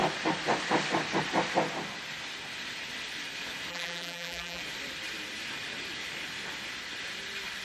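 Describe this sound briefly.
Steam locomotive starting away.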